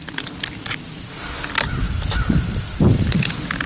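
Knife blade cutting down through a block of ballistics gel, with irregular crackling clicks that grow louder in the second half.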